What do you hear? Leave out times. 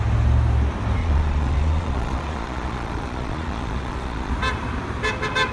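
Road traffic passing with car horns honking.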